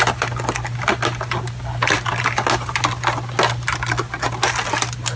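Clear plastic packaging tray crackling and clicking as hands work a doll out of it: an irregular run of small sharp clicks.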